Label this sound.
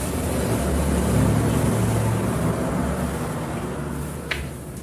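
vehicle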